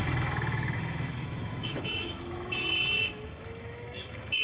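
Vehicle horns beeping three times in street traffic, short high toots about two seconds in, at three seconds and a loudest one near the end, over road noise from a moving battery e-rickshaw. A faint rising whine runs under the middle of it.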